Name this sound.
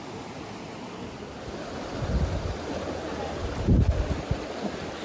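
waterfall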